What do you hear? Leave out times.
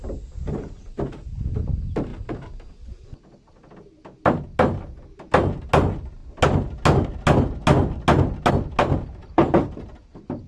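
Heavy wooden planks thud as they are set down on a plank deck. Scattered knocks of timber being handled follow.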